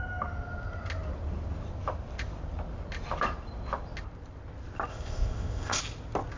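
A knife cutting beef leg meat on a wooden board: a dozen or more irregular knocks of the blade on the board, the loudest about halfway through.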